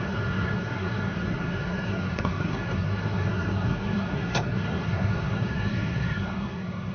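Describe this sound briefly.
Laser engraver running.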